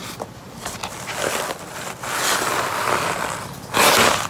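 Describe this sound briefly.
A sheet of canvas-pad paper being handled, rustling and crinkling in several bursts, with a few sharp taps and clicks.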